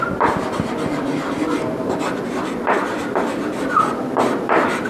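Chalk writing on a blackboard: about six sharp taps as the chalk strikes the board, with faint scratching of the strokes between them.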